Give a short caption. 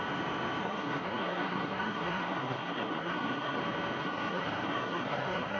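YGKJ560 sawdust pellet mill running under load, pressing sawdust into pellets: a loud, steady machine noise with several steady whining tones over it.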